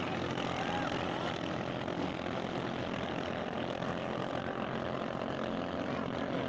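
Engines of racing ketinting longtail boats running in a steady, loud drone.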